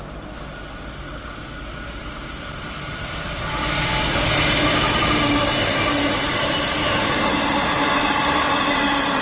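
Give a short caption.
An empty coal train hauled by diesel locomotives approaching and growing louder.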